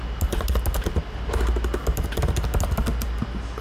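Typing on a computer keyboard: a fast, irregular run of key clicks as a text prompt is entered.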